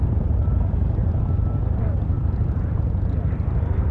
neoscenes: 250 ton mining trucks